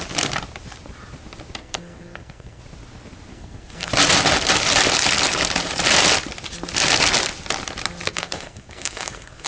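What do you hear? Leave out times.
Christmas wrapping paper crinkling in irregular bursts as a kitten pounces on it and burrows underneath.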